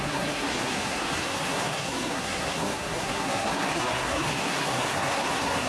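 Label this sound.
military truck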